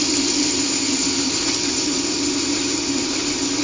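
Wet-or-dry sandpaper held against a spinning metal pulley on a metal lathe: a steady abrasive hiss over the even hum of the running lathe. The sanding is being done dry.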